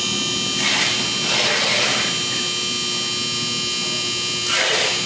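Steady electrical mains hum, with three soft hissing swells: about a second in, around two seconds, and near the end.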